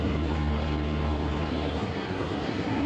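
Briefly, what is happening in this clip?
Steady low drone of an idling diesel train engine, swelling and easing a little.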